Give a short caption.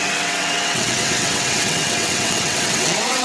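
Steady machine motor hum with several held tones.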